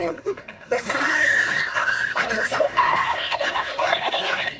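A man laughing hard in a long run of high-pitched laughs, starting about a second in: the 'Risitas' laughing-man meme clip.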